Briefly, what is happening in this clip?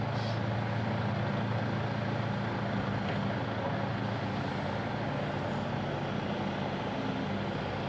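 Diesel engine of a Hitachi Zaxis 170W wheeled excavator running steadily as it swings its boom, with a Mercedes Actros dump truck's engine idling alongside.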